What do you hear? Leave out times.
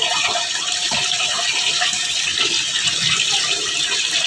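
Water running in a steady stream and splashing.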